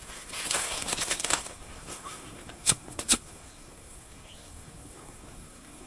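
Rustling, then two sharp snips of hand scissors about half a second apart, with a few faint bird chirps afterwards.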